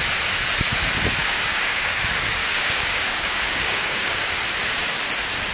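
Waterfall: a steady, even rush of falling water, with two brief low thumps about a second in.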